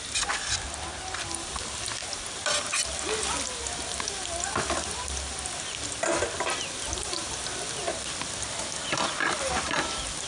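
A metal slotted spatula scraping and clicking against a steel pot and a plastic plate while egg-battered fish in tomato sauce is served, with scattered sharp clicks over the soft steady sizzle of the sauce simmering on a gas burner.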